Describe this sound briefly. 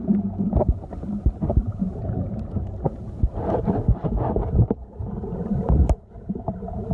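Muffled water sounds while snorkeling: gurgling and sloshing that sit low, with frequent sharp knocks.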